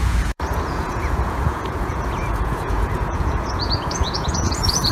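Canada goose goslings peeping: a few faint high peeps, then a quick run of louder ones near the end, over a steady low rustling noise. The sound cuts out for a moment about half a second in.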